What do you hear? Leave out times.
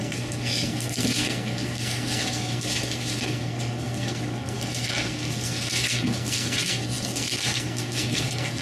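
Thin Bible pages being leafed through, an irregular string of quick papery flicks and rustles.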